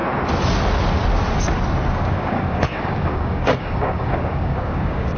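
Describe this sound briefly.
The long, dense rumble of a large explosion.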